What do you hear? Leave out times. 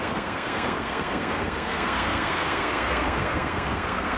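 Heavy storm surf breaking on rocks and against a harbour breakwater, a continuous rush of water that swells each time a big wave breaks. Strong wind buffets the microphone throughout.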